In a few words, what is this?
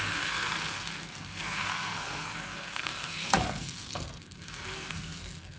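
frying batter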